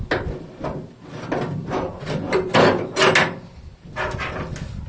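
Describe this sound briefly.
Steel box-section dolly being fitted and fastened under a car body: irregular metal knocks, clanks and scraping.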